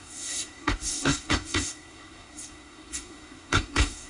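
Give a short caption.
Stamp tapped down onto an ink pad and card stock in sharp taps.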